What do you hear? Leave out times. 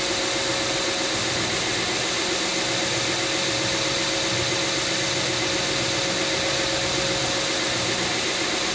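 2x72 belt grinder running steadily with a ceramic belt on a 4-inch contact wheel, hissing as a steel straight-razor blank is hollow-ground against the belt, over a steady motor hum.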